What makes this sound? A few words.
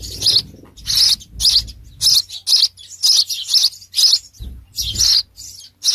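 sparrow chicks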